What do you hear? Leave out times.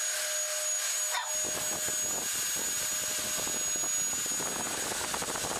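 Vacuum cleaner running steadily with a constant whine, while a Lhasa Apso puppy barks a few times.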